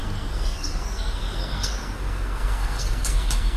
Via O. Caosi, Serra De Conti AN, Italia - the pigeon place
8 of 10 tolling of the bells from the town hall tower (XIX century), murmuring pigeons, flaying pigeons, traffic from distance.
(Binaural: Dpa4060 into Shure FP24 into Sony PCM-D100)